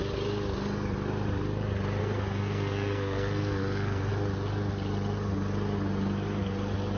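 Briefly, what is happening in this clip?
Walk-behind gasoline lawn mower engine running steadily while the mower is pushed through grass, cutting it.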